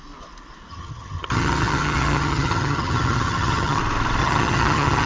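Motorcycle on the move: engine running under steady wind and road rush, recorded close on the bike. It starts abruptly about a second in, after a quieter stretch of faint outdoor background.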